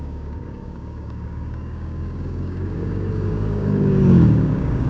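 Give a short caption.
BMW R1200 R boxer-twin engine running steadily while riding, with wind on the helmet microphone.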